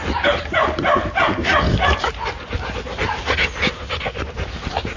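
Young Rottweiler panting close up, quick breaths about three a second, easing off about halfway through.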